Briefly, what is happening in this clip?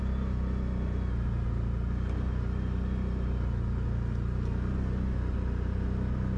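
ATV engine running steadily as the quad is ridden along a dirt forest trail: a constant low drone with a faint high whine that comes and goes.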